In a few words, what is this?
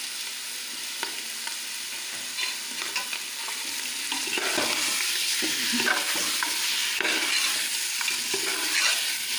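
stirring food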